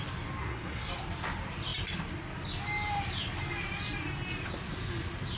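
A small bird chirping over and over, short calls that fall in pitch, with a couple of sharp clicks about one and a half seconds in.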